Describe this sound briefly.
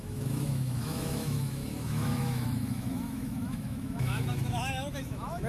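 Several small motorcycle engines idling together in a low, steady rumble.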